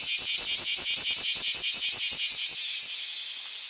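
Cicada singing close by: a loud, high-pitched buzz pulsing about eight times a second, which fades over the last second and stops near the end.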